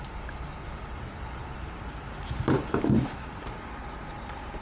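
Two sharp knocks about half a second apart, as an iPhone is set down on a wooden desk, over faint steady room hum.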